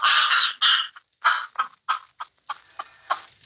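Gasping, breathless laughter in a run of short bursts. The first few are louder and longer, the later ones quicker and fainter, and a loud burst of laughter breaks out near the end.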